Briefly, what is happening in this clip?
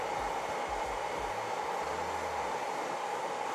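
Hair dryer blowing steadily.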